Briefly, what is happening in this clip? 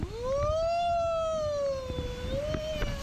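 An inflatable tube rushing down a water slide, with a rumbling mix of water and wind noise on the camera and scattered knocks.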